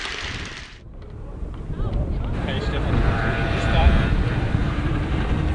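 Outdoor street sound: a steady low traffic rumble with faint voices. It cuts in sharply about half a second in, replacing an even hiss from the hall.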